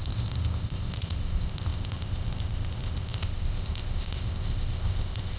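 Crickets chirring steadily, a continuous high trill with pulsing chirps above it, broken by scattered sharp clicks.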